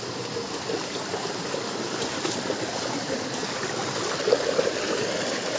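Stream water running steadily over rocks, with a short louder spot about four and a half seconds in.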